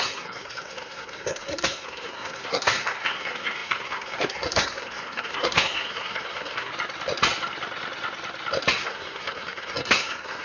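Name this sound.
stationary engine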